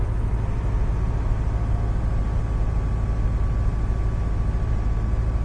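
Mercedes 608D truck driving at a steady speed: its diesel engine running under a constant, heavy low rumble of engine and road noise.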